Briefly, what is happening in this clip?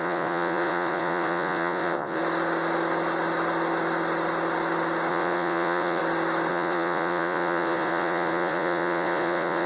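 Towing motorboat's engine running steadily under way, an even drone with a dense rush of wake water and wind over it.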